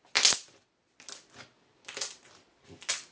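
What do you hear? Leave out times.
Thick glossy slime being pressed, squeezed and stretched by hand.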